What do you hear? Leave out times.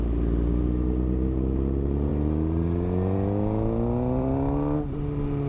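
Motorcycle engine accelerating.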